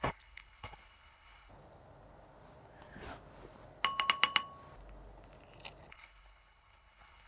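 A small metal spoon rapping quickly on the rim of a glass beaker of water, shaking powder off into it: about six bright, ringing clinks within half a second, about three and a half seconds in. A few faint clicks and light scrapes of the spoon come before and after.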